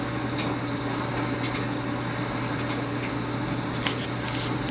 Sound effects > Objects / House appliances
Belt going out on a maytag clothes dryer that I am certain belongs to satan. Dry, no effects or filter. Recorded with a samsung phone. May gawd have mercy on your soul. Squealing squeaking shrieking squalling cat scream banshee clothes dryer.